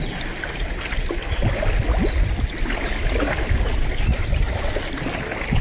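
Swollen river floodwater flowing fast, a steady rushing hiss with a low rumble underneath. The sound cuts off abruptly near the end.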